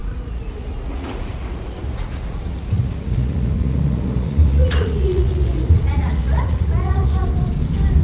Düsseldorf, Hofgarten, Kö Passage
Mittags in der Kö Passage, Stein Beton hallende Schritte, passierende Fahrradfahrer, das Rauschen des darüber hinwegrollenden Verkehrs.
soundmap nrw: topographic field recordings & social ambiences
Duesseldorf, Germany, 21 August 2008, 09:40